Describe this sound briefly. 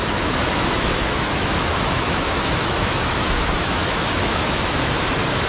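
Whitewater of a mountain creek rushing down a cascade over boulders: a loud, steady rush of water.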